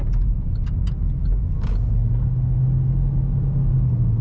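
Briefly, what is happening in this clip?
Cabin sound of a 2020 Hyundai Elantra SEL's 2.0-litre inline-four with CVT pulling away onto the road.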